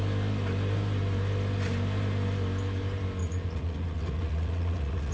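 Polaris RZR Pro XP side-by-side's engine running at a steady pitch while riding a trail, with a brief uneven wavering about halfway through.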